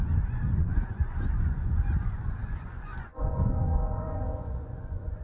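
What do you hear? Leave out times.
A flock of geese honking over a heavy low rumble.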